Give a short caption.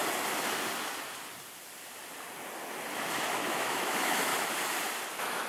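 Baltic Sea surf washing onto a sandy beach.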